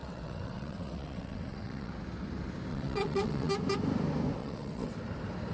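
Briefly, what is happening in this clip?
Scania truck engines running through open exhausts.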